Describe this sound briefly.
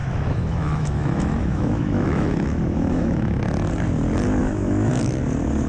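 Motocross bike engine revving hard and dropping back again and again as the rider accelerates and rolls off around the dirt track, with heavy wind rumble on the helmet-mounted microphone.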